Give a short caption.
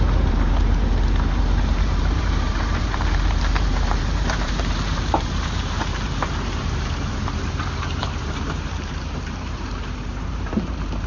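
Loaded Peterbilt 389 log truck rolling slowly on a gravel road: a low engine rumble with the crunch and hiss of tyres on gravel, fading steadily as it moves off, with a few sharp ticks along the way.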